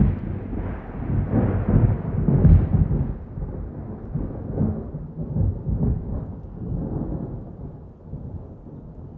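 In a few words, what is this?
rumble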